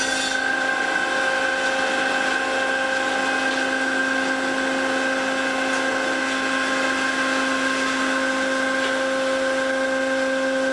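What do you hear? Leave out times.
Fish-processing machinery running on a fishing vessel's factory deck: a steady pitched hum over a constant rushing noise, with an occasional knock or clatter.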